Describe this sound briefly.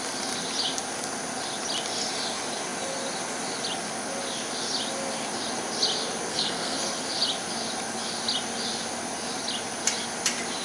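Backyard ambience: a steady hiss with many short, high chirps scattered throughout from insects and birds, and a few sharp clicks.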